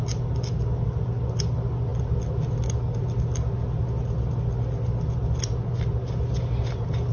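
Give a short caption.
A thin pick and fingernails scratching a dry, dandruff-flaked scalp between braided twists: a run of short, irregular, crisp scratching strokes over a steady low hum.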